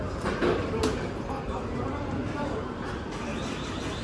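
Busy produce-warehouse ambience: a steady low rumble with background voices, and two sharp knocks about half a second and a second in.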